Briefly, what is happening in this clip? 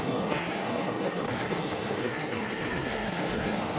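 Steady industrial machinery noise from a heavy-equipment assembly line.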